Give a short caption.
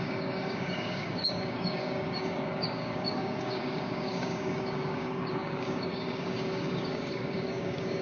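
Outdoor ambience of scattered bird chirps over a faint steady hum, with a few sharp clicks.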